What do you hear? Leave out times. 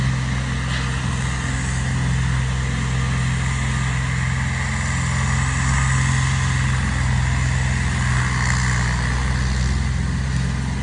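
Diesel engine of an IHC 553 tractor, a three-cylinder, running steadily at working speed while driving a Deutz-Fahr KM22 mower through the hay.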